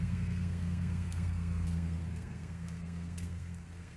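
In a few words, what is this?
car engine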